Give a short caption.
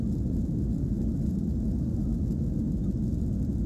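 Steady low rumble heard inside the cabin of a Boeing 737-800 taxiing, its CFM56 engines at low thrust, with no rise in power.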